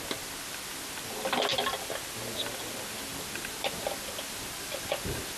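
Plastic wiring-harness connectors being handled and pushed together on an engine's injector connectors: a brief rustle and clatter about one and a half seconds in, then a few faint, sharp clicks.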